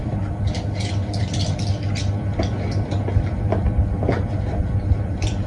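Metal dental pick scraping paste off model teeth, making short irregular clicks and ticks, over a steady low hum.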